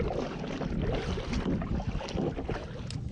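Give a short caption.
Kayak paddle strokes.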